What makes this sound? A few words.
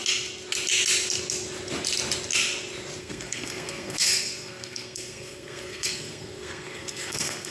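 toy gun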